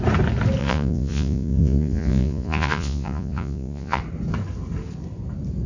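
Scattered light taps, rustles and footsteps as a bucket of soil is tipped out onto the ground, over a steady low rumble of wind on the microphone.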